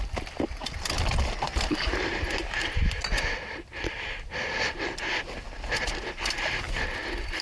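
Mountain bike rolling down a steep rocky trail: tyres crunching and bumping over rock and gravel, the chain and bike rattling, with a string of irregular knocks and two heavier thuds about two and three seconds in.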